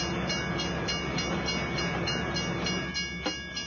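A train running along the track: a steady rumble with a rhythmic wheel clatter about three times a second. About three and a half seconds in, the rumble drops away and the clatter carries on with a few ringing tones over it.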